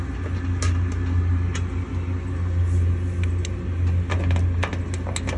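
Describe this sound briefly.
Small hard clicks and clinks of clear acrylic pins being handled and pushed into the slots of an acrylic pegboard panel, in scattered groups.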